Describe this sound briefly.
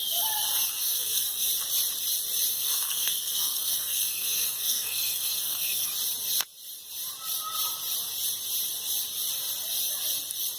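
Steady high-pitched chorus of forest insects.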